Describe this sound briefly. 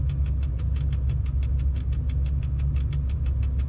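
Steady low rumble of a moving freight train's electric locomotive, heard from inside the driver's cab, with a faint steady hum above it.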